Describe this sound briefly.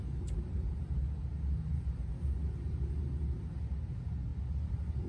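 Steady low rumble aboard a motor yacht under way, its engines running.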